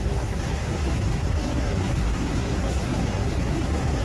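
Aquarium sponge filter running on its air supply: a steady low rumble with a soft hiss over it.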